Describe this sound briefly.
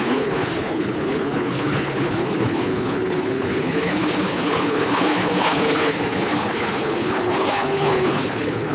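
Dirt-track modified race cars' V8 engines running at racing speed around the oval, several engine notes overlapping and rising and falling as the cars circle the track.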